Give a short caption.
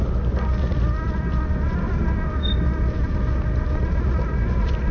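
Wind buffeting the microphone while riding, over the steady whine of an e-bike's assist motor.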